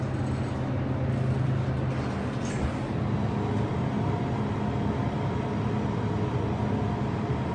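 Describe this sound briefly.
Steady low machinery hum inside an MEI hydraulic elevator car.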